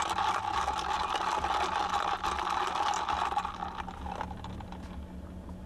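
Plastic straw squeaking and rattling as it is pushed and worked down through the plastic lid of an iced coffee cup, fast crackly clicks for about four seconds that then die away.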